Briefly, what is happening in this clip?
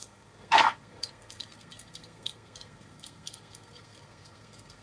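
Small metallic clicks and clinks of a steel hand vise being handled and put back together.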